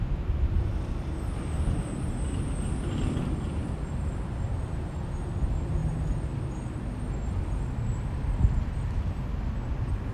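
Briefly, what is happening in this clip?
Outdoor parking-lot ambience: a steady low rumble of road traffic mixed with wind on the microphone.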